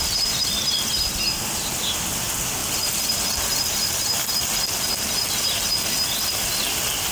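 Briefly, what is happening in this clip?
Outdoor garden ambience: a high, pulsing trill that runs in long spells with brief breaks, and a few short falling bird chirps now and then.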